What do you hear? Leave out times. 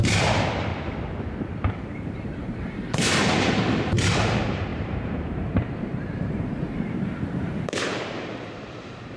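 Aerial firework shells bursting.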